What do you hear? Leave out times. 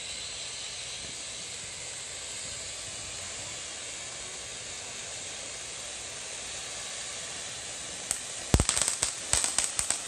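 Ground fountain firework spraying sparks: a steady hiss.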